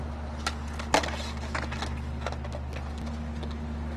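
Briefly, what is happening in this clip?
Skateboard on a concrete ledge.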